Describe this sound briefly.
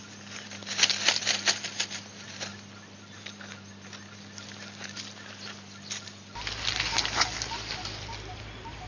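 Footsteps on dry grass and the rustle of leafy brush being pushed aside, in short scattered bursts with quieter stretches between.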